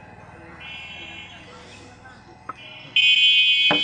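A high-pitched, steady electric buzzing tone: a short faint one about a second in, then a loud one starting about three seconds in. A sharp knock near the end as a glass of tea is set down on the wooden table.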